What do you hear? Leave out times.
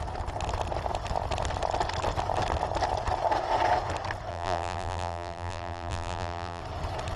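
Mountain bike descending fast on a loose gravel track: tyre noise and steady rattling and knocking over stones, with a constant low rumble of wind on the microphone.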